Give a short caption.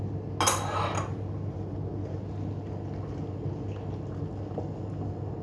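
Wooden spoon stirring flour and water into a dough in a glass mixing bowl, scraping and knocking against the glass.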